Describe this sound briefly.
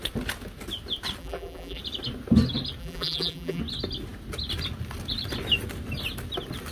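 A brood of Wyandotte chicks peeping.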